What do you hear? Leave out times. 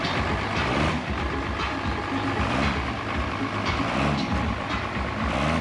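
Turbocharged diesel engine of a rat-rod truck revved over and over, its pitch rising and falling several times as the truck rolls slowly. Short sharp noises come between the revs.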